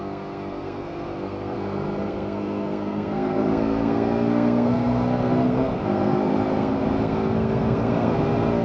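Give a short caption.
BMW G 310 R's single-cylinder engine on its stock exhaust, heard onboard while riding.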